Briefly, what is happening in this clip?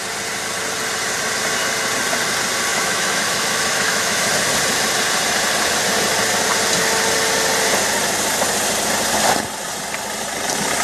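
Four-wheel-drive engines running at low revs, crawling over a rutted dirt track.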